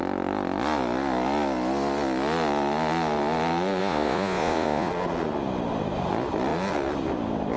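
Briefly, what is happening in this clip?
2017 Yamaha YZ250F's four-stroke single-cylinder engine revving up and down over and over as the bike is ridden hard, pitch climbing on the throttle and dropping off again many times.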